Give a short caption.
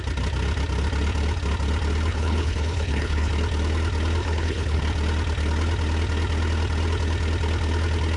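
Mitsubishi 4D55T four-cylinder turbodiesel idling steadily just after a cold start, running rough and misfiring: the owner puts it down to air in the fuel lines from slightly leaking injectors.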